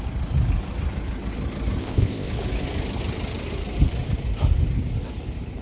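A small light truck drives past with its engine running, the tyre and engine noise swelling toward the middle and then fading as it passes.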